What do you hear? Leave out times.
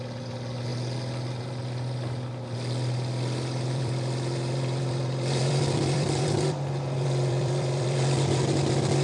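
Farm tractor engine running at a steady speed, growing steadily louder.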